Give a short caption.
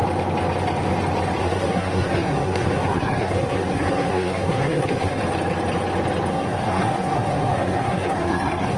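Asphalt paver running steadily as its screed spreads hot asphalt: a continuous engine hum with machine noise.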